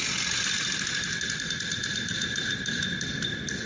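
A small motor running with a steady whine and rapid ticking.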